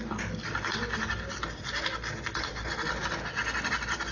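Toothbrush scrubbing teeth: rapid, irregular back-and-forth strokes of the bristles.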